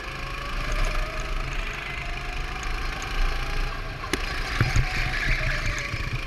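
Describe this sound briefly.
Racing go-kart engine running under load, its pitch dropping and climbing again several times as the kart slows for corners and accelerates out of them. Low wind rumble on the microphone underneath.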